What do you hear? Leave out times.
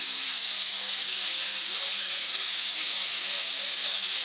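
Diced meat sizzling in a hot frying pan.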